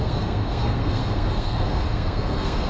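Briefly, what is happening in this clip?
Steady low rumble and noise of a moving vehicle, heard while riding in it.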